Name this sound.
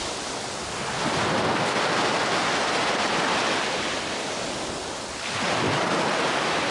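sea waves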